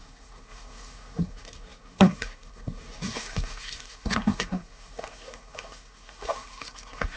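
Cardboard box and packaging handled with gloved hands: a series of dull knocks and taps with rustling between them, the loudest about one and a half seconds in and again near the end.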